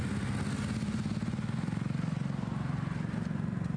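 An engine idling steadily nearby: a low drone with a fast, even throb that does not change.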